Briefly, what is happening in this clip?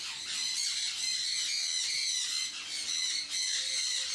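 Grey parrots screeching and squawking together in a loud, continuous chorus that starts suddenly a moment in. It is broken by two sharp whistles, one sliding down in pitch and a later one sliding up.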